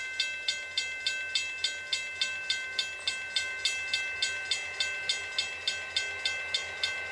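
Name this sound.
level crossing bell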